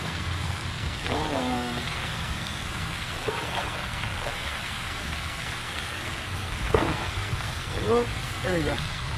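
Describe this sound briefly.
Steady wind rumbling on the microphone beside a pond, with a few short, faint voices.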